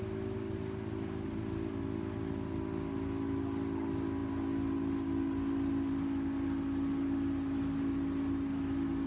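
Motorboat engine running steadily while the boat is underway at speed, over a steady rush of wind and water noise. It grows a little louder about halfway through.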